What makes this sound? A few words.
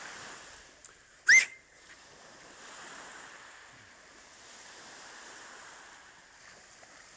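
waves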